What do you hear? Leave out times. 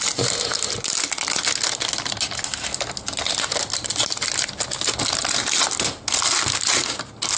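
Shiny foil wrapper of a 1995 Spawn Widevision trading-card pack crinkling and tearing as the pack is opened.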